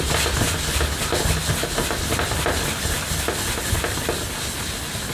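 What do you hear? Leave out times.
Hands rolling a piece of bread dough into a ball against a smooth work surface: faint, steady rubbing with many small, irregular taps.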